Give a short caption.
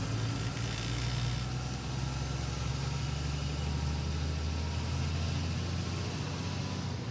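Truck engine running under way, heard from inside the cab.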